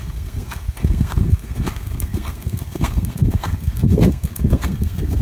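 A ridden horse's hooves thudding in soft arena sand at a trot, a steady beat of muffled footfalls.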